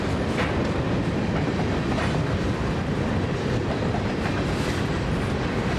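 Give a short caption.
Freight train of tank cars and covered hopper cars rolling past at a grade crossing, steel wheels clacking over the rail joints under a steady rumble.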